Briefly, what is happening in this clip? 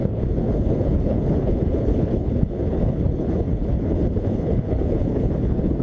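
Steady wind noise buffeting a helmet-mounted camera's microphone on a BMW F 750 GS motorcycle cruising at about 75–80 km/h, with the bike's engine drone mixed in underneath. The sound is even throughout, heaviest in the low end.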